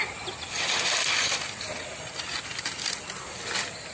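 Small fire of twigs and dry palm leaves crackling and rustling faintly as it is tended, with a few sharp clicks and a louder rush about a second in.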